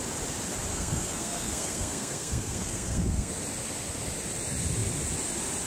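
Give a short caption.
Steady rush of a flowing stream, with wind buffeting the microphone in low thumps now and then.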